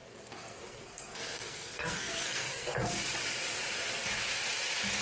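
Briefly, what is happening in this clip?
Food sizzling in a hot pot as sriracha and seasonings go in, with a few sharp knocks of a utensil against the pot.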